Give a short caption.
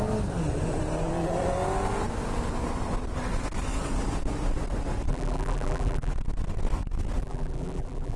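Motorcycle engine revving up as the bike accelerates away.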